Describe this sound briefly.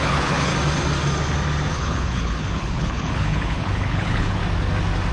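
Diesel engines of tractors and lorries running as they drive slowly past one after another, a steady low engine drone with a sustained note underneath.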